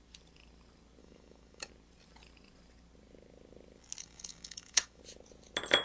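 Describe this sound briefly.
A cat purring softly in slow, even cycles, with sharp clicks and taps from a knife slicing green chili pepper over a small ceramic bowl.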